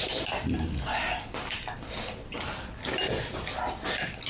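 Wooden chopsticks tapping and scraping against a bowl in a run of short, irregular clicks as food is shoveled from it while eating.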